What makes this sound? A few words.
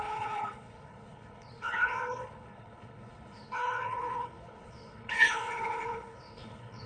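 cat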